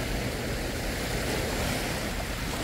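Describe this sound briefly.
Small sea waves lapping and washing against a stone ledge, a steady rush of water.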